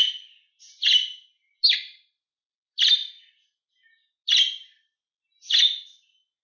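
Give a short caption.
Budgerigar calling.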